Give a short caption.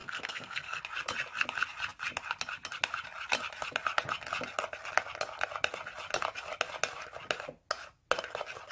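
A metal spoon beating mắm tôm (fermented shrimp paste) sauce in a ceramic bowl: rapid clinks and scrapes against the bowl. The sauce is being whipped until frothy.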